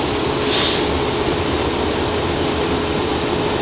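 Steady interior noise inside a Class 444 Desiro electric multiple-unit carriage: a low rumble with a constant hum over it. A brief hiss comes about a second in.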